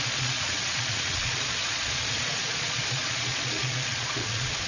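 Breaded chicken tenders deep-frying in a pan of hot oil, a steady sizzle.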